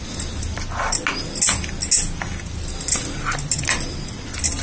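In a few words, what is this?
spoon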